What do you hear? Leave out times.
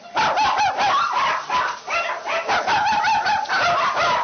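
Many dogs in wire kennel cages barking and yipping over one another, loud and nearly continuous, with a few brief lulls.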